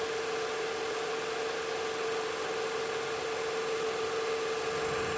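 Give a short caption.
A steady machine hum with one strong, even tone, unchanging throughout.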